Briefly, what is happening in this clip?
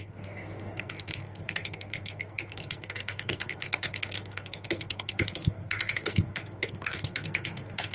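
Fast typing on an Apple keyboard: a dense run of light key clicks.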